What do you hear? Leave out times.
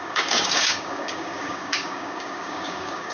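Garlic cloves being loaded into and squeezed through a handheld garlic press over a small glass bowl.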